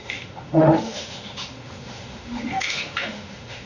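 A few short clinks of stainless-steel bowls and cutlery at a restaurant table, with a brief bit of voice about a second in.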